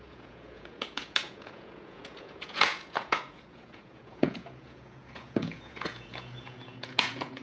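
Stiff plastic blister packaging and its cardboard backing crackling and snapping in irregular sharp bursts as they are handled and pulled apart. A low steady hum comes up in the background near the end.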